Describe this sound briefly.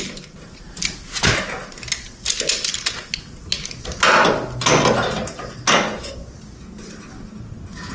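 A new steel floor pan half and outrigger being shifted and clamped together with locking C-clamp pliers: a run of knocks, thunks and sheet-metal rattles.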